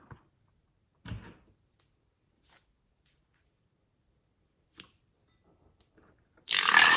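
Slime squirting out of the snipped tip of a slime-filled balloon into a glass bowl: a loud, hissing spray lasting about a second and a half near the end. It comes after a single scissor snip about four and a half seconds in.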